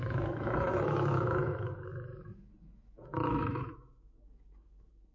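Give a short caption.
Big cat roaring.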